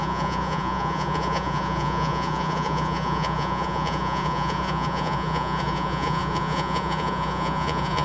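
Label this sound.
welding arc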